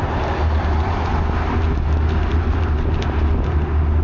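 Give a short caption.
Steady, loud wind noise on a bike-mounted action camera's microphone, mixed with car traffic on the road lanes alongside.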